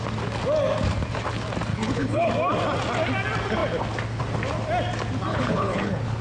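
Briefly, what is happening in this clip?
Footballers calling and shouting to each other across an outdoor pitch, over running footsteps on packed dirt.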